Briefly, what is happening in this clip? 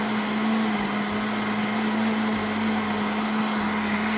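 Countertop blender running at one steady speed, its motor giving a constant whine over a hiss as it blends a thin orange cake batter.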